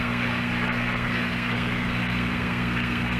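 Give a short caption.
Steady hiss and hum of the Apollo lunar-surface radio downlink between transmissions, an open channel carrying no voices.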